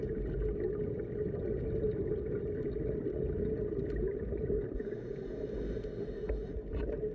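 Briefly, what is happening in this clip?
Underwater: the steady drone of a boat's engine and propeller carried through the water, one pitched hum with overtones over a low rumble.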